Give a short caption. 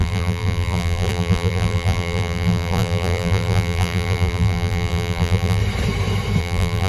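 Freight train of container flat wagons, mostly empty, rolling past: a steady rumble of steel wheels on the rails with light, frequent clicking of the wheels over the track.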